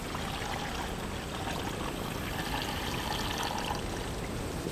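Syrup bee feed poured steadily from a plastic pitcher into a division board feeder inside a hive box, a liquid splashing and trickling that eases off near the end.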